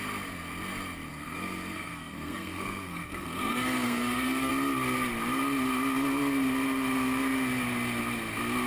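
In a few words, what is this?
ATV engine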